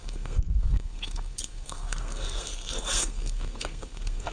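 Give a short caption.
Close-miked wet eating sounds of a soft pink crepe cake with strawberry sauce: sticky chewing with repeated mouth clicks and lip smacks.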